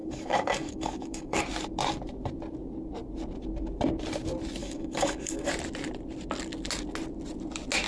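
Soft plastic crinkling and tearing with a few sharper clicks, as a label is peeled off a plastic soda bottle.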